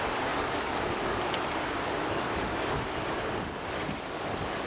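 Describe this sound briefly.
Surf breaking on a pebble beach, with wind noise on the microphone.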